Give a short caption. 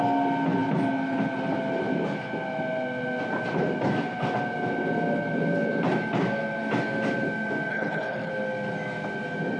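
Inside a Fukuoka City Subway 1000N-series car, the Hitachi two-level IGBT VVVF inverter and traction motors whine with several tones that slowly fall in pitch as the train slows, under braking.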